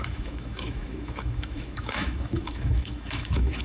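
A person chewing a crunchy snack, with irregular small crunches and crackles, the sharpest about two seconds in.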